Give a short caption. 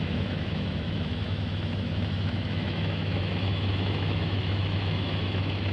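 Gyrocopter's engine and propeller running steadily in flight, heard from inside the cockpit as a loud, even drone with a strong low hum.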